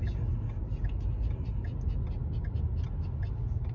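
Steady low rumble of a car on the move, heard inside the cabin, with scattered light ticks.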